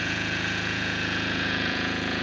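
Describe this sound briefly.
Maestro MT 10000 MS enclosed generator set running steadily on test at a constant speed.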